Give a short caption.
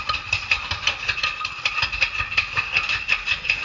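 Roller coaster lift hill: the chain lift hauls a suspended coaster train up the incline with a rapid, continuous clatter of clicks over a steady whine.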